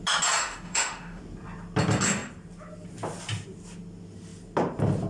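Round aluminium pizza pans clattering and knocking as they are lifted and set down on the counter: a string of separate metallic knocks, spaced irregularly.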